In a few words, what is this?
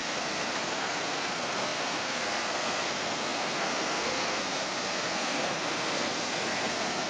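spillway water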